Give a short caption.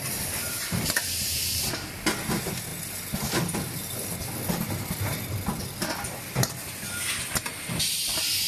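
Automatic zipper-pouch seed counting and packing machine running.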